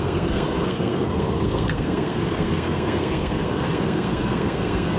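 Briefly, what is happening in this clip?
Water pouring out of a corrugated culvert pipe and churning into a creek pool: a steady, heavy rush of water. The pipe is running high after heavy rain.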